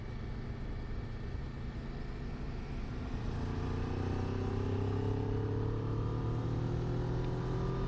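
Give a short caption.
Kawasaki Ninja 400's parallel-twin engine pulling uphill under load.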